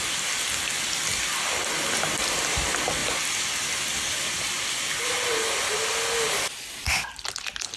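Onions and garlic sizzling in a pan: a steady frying hiss with a few faint ticks. About six and a half seconds in, the hiss cuts off. A sharp knock follows, then quieter clicks and knocks of a spatula stirring courgette slices in the pan.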